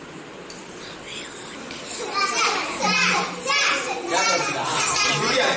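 Schoolchildren's voices calling out in a classroom, starting about one and a half seconds in after quiet room noise and overlapping.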